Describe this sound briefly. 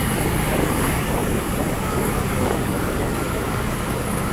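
Road noise from a motorcycle riding in highway traffic: a steady rush of engine and road noise, with other vehicles passing.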